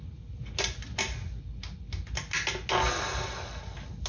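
Small clicks and taps of hands and a tool working on the speed control of a KitchenAid stand mixer's metal motor housing, in an irregular run, then one sharper knock about three seconds in that rings on and fades over about a second.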